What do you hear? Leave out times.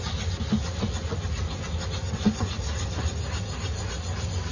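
A dye-soaked cloth pad rubbed over the wooden top of an acoustic guitar, a soft continuous scrubbing that works dye in for a sunburst finish, with a few light knocks. A steady low hum runs underneath.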